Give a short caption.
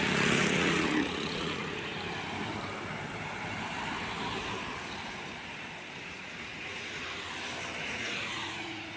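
Road traffic passing close by, mainly trucks and motorcycles: each engine swells as it approaches and falls in pitch and level as it goes past. There are several pass-bys.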